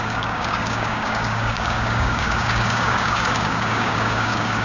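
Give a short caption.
Single-engine turboprop of a DHC-3 Turbo Otter floatplane on approach, a steady engine and propeller drone with a constant high whine.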